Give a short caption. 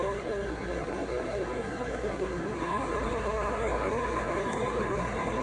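Maytag high-efficiency gas furnace's draft inducer motor running steadily with a constant whine. The furnace's pressure switch stays open while the inducer runs, so the burners don't light: a failed pressure switch.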